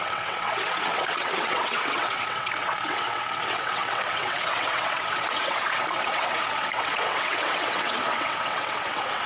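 Shallow seawater lapping and splashing around a person wading in rubber boots, with scattered small clicks.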